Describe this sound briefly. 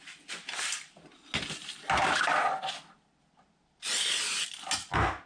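Handling noise from 3D-printed plastic wing parts being glued and fitted together: irregular knocks, taps and rustles of hard plastic on cardboard.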